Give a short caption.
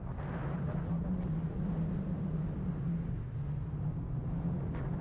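Wind from a paraglider's flight buffeting the microphone of a camera held out on a selfie stick: a loud, steady low rumble.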